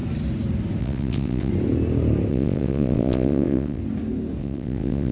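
Street traffic: a motor vehicle's engine passes close by, its pitch rising and then falling over a few seconds, over a steady low traffic rumble. A few sharp clicks sound in between.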